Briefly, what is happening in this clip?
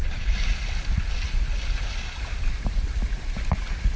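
Water washing and splashing around a sailboat's bow as it moves through open sea, over a low wind rumble on the microphone.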